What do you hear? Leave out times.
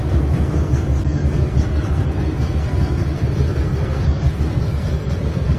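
Tractor towing a chamomile harvester, running steadily: a loud, continuous low rumble.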